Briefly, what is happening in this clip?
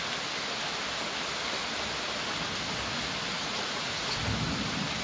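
Steady rain hissing throughout a thunderstorm.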